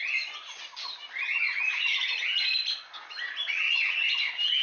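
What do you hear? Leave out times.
A flock of birds chirping and chattering together: many short, overlapping calls in a dense, unbroken chorus.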